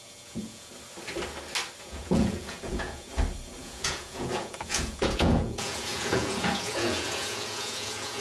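Hurried footsteps and thumps, with a loud bang about five seconds in, then a steady rush of running water for about three seconds.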